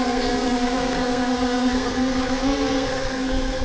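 DJI Mini 3 Pro drone's propellers humming as it flies close overhead, a steady pitched drone with a slight wobble in pitch near three seconds in.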